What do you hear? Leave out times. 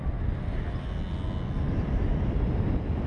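Steady wind buffeting on the microphone of a camera on a moving electric BMW i3s, over a low road and tyre rumble. No engine note is heard.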